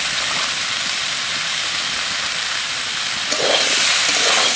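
Mixed vegetables sizzling steadily in hot ghee in a kadai. About three and a half seconds in, a spatula knocks against the pan and starts stirring, and the sound gets louder and rougher.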